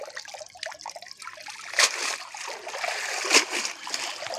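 Water splashing and dribbling off a cast net as it is hauled up out of a muddy pond. There is a sharp splash about two seconds in and a louder one about three and a half seconds in.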